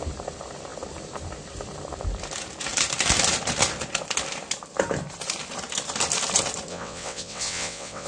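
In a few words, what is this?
boiling pot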